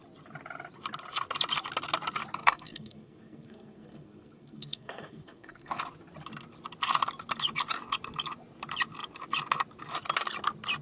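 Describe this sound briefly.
Small metal bolts, nuts and hinges being handled against PVC pipe rings: a string of irregular clicks, clinks and rattles, with short bursts of scraping. A faint steady hum runs underneath.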